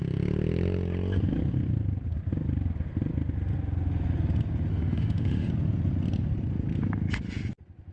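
Trail motorcycle engine running close by at low revs, with a brief rise in revs about half a second in and some clatter from the bike. Near the end come a few sharp knocks, then the sound cuts out briefly.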